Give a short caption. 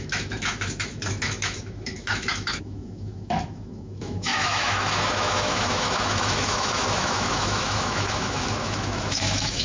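Peeled whole potatoes frying in hot oil in an iron kadai, a steady sizzle.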